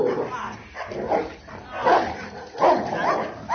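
A dog barking in a series of short barks and yelps during muzzled protection (bite) training.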